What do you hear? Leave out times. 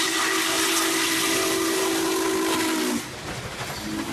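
Norfolk & Western 611, a 4-8-4 J Class steam locomotive, sounding its steam whistle in a series of long blasts.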